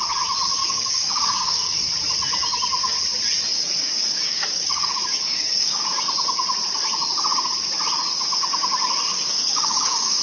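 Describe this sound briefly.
A barbet calling.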